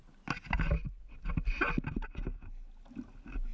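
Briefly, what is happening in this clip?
Seawater sloshing and splashing around a kayak and a waterline camera that dips in and out of the sea, in irregular surges over a constant low rumble. A few sharp knocks sound against the hull.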